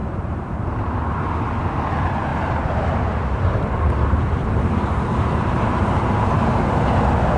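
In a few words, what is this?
traffic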